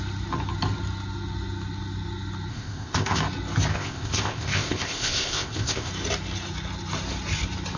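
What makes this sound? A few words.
fabric rustling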